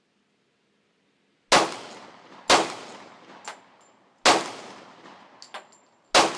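Four handgun shots at an uneven pace, each followed by a long echo that dies away over about a second. Fainter sharp clicks fall in the gaps between shots.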